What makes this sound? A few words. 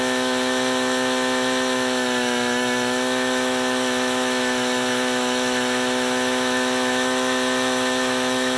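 model engine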